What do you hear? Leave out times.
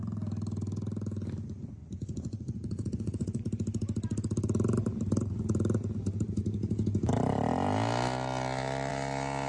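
Modified drag-racing underbone motorcycle engine with an aftermarket exhaust idling.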